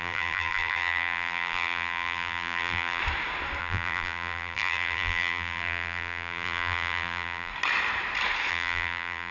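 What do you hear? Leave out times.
Hockey skate blades carving and scraping the ice in a steady hiss, with scattered sharp knocks and clacks of stick and puck.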